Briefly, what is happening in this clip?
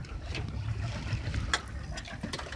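Sea water sloshing and splashing against the hull of a small fishing boat.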